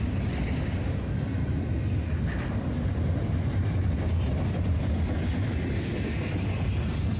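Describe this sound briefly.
Double-stack intermodal freight cars rolling past close by: a steady, loud rumble of steel wheels on the rails, with some clickety-clack.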